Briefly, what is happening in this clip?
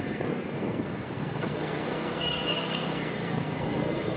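Riding noise from a TVS motorcycle on the move: a steady rush of wind, engine and road noise.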